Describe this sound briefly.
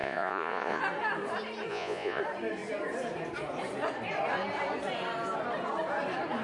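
Several people talking at once: steady, overlapping conversational chatter in a room, with no single voice standing out.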